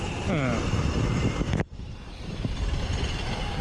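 Low, irregular wind rumble on the microphone of a camera riding an open chairlift, with a single voice sliding down in pitch about half a second in. The sound breaks off abruptly just under two seconds in, then the rumble resumes more quietly.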